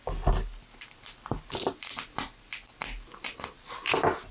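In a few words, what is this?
LEGO bricks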